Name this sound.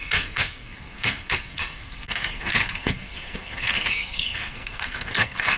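bamboo knocking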